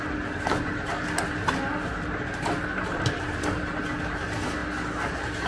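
Electric dough mixer running steadily, its hook kneading a stiff, lumpy biga dough in a metal bowl, with irregular knocks and slaps as the dough is thrown against the bowl.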